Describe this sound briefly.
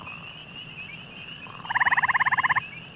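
Frogs calling.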